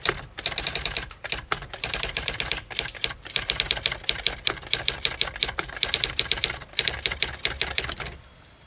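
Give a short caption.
Typewriter keys clacking in fast runs of strokes.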